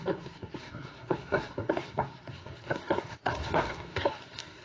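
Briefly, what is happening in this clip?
A hand mixing and kneading damp wheat flour into a chapati-style dough in a plastic bowl.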